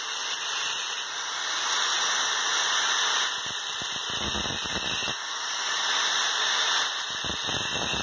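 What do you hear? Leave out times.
Handheld angle grinder with a thin cutting disc running and cutting a groove around the copper shell of an old refrigerator filter drier: a continuous high-pitched grind that rises and falls in level several times as the disc bites.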